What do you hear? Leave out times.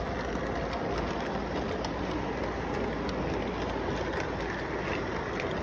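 Model train rolling along its track in a steady rumble.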